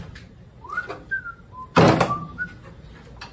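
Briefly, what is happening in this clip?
Rusty sheet-steel floor pan of a 1968 Pontiac Firebird being pried and worked loose with hand tools: irregular metal scraping, creaking and knocks.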